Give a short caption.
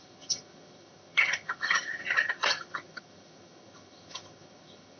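Small plastic pots of glitter and sequins being handled and emptied out: sharp plastic clicks and taps.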